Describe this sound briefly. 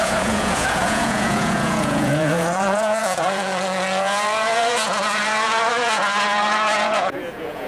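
World Rally Cars with 1.6-litre turbocharged four-cylinder engines, a Citroën C3 WRC and a Toyota Yaris WRC among them, passing flat out one after another. The engine pitch climbs and drops sharply through each gear change, and the tyres skid on the tarmac. The sound breaks off abruptly between passes a few times.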